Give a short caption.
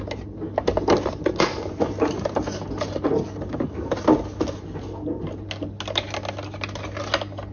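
Pink battery-powered toy washing machine: scattered clicks and taps of its plastic body and door being handled.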